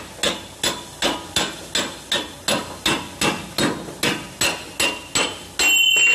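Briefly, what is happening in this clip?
Hammer blows on a steel bar held against a truck's leaf-spring mounting bolt, driving the bolt out. There are five sharp metallic strikes, a short pause.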